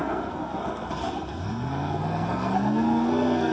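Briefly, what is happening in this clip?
Small truck's engine revving up and easing off again and again.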